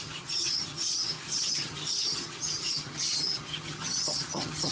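Whiteboard eraser rubbing dry-erase marker off a whiteboard in repeated short wiping strokes, about two a second.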